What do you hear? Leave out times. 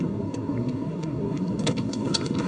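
Car's turn-signal indicator ticking evenly over the hum of the engine and road inside the cabin, with the signal on for a turn.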